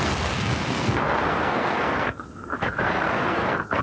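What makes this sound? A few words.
wind noise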